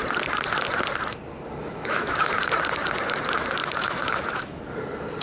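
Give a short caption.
Abu Garcia 7000 Catfish Special baitcasting reel cranked hard against a heavy fish that is barely giving any line.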